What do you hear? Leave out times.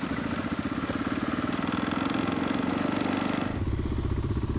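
Dual-sport motorcycles riding along a gravel trail at a steady cruising speed, the engine note running without a break. The sound jumps abruptly several times as short clips from different bikes are cut together.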